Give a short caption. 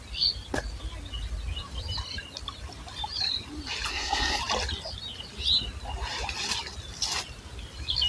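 Water sloshing and splashing as a man wades and works in a shallow pond, with birds chirping faintly.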